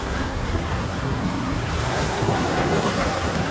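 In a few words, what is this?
siren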